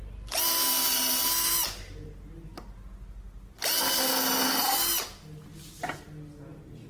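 Cordless drill drilling holes into a wooden chair's leg and stretcher joints, two steady bursts of the motor's whine about a second and a half each, the second with more grinding from the bit cutting wood.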